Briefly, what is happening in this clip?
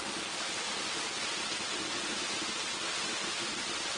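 Ground firework fountain spraying sparks with a steady, rushing hiss, unbroken by bangs.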